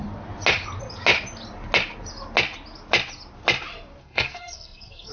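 Kitchen knife slicing a banana into rounds on a plastic chopping board. The blade knocks sharply on the board eight times in an even rhythm, about one cut every two-thirds of a second.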